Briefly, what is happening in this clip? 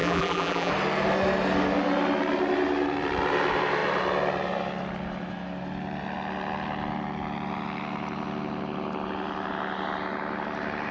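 Single-seat gyrocopter's engine and propeller droning as it flies low overhead, the pitch sweeping down as it passes.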